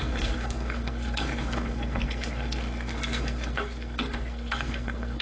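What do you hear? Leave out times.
Wooden spoon stirring a simmering soy-sauce braise in a stainless-steel saucepan, with frequent short knocks and scrapes against the pot over a steady bubbling hiss.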